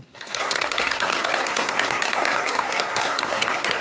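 Audience applauding: dense clapping from many hands that starts about half a second in.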